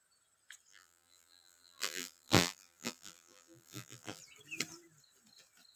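A cluster of sharp knocks and grass rustles, the loudest a heavy thump about two seconds in, then lighter knocks over the next two seconds: the sounds of a pole-and-line angler landing a small fish on the grassy bank and handling it.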